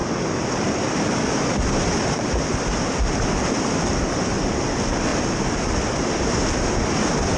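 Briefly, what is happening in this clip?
Whitewater river rushing and splashing around a plastic whitewater kayak as it runs through waves, with wind buffeting the microphone.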